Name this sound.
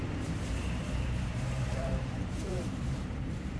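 vehicle engine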